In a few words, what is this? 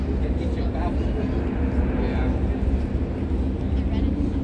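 car engine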